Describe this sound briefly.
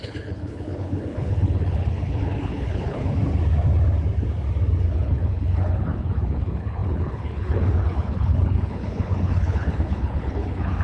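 Canadian Pacific freight train passing close by.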